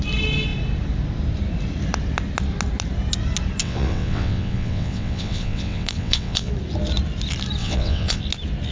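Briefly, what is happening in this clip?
Candy wrappers crinkling and snapping as lollipop wrappers are peeled off by hand, in a series of sharp crackles.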